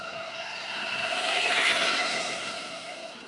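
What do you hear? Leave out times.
Electric RC racing catamaran with an LMT 1535/8 brushless motor spinning a 34 mm brass propeller at about 44,000 rpm under load, passing at speed.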